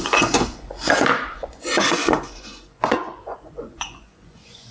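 Cooking utensils being handled while butter is cut and put into a small stainless steel saucepan: sharp clinks and knocks, one near the start and a loud one about three seconds in, with short scraping sounds between.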